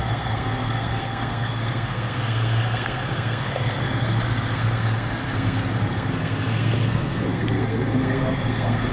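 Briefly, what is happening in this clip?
Radio-controlled O&K model hydraulic excavator working, its pump and motors giving a steady mechanical hum with several fixed tones, with voices in the background.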